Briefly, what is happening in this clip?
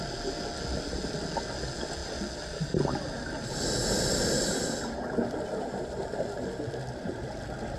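Scuba diver breathing through a regulator underwater.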